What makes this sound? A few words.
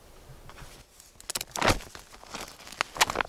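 tent fabric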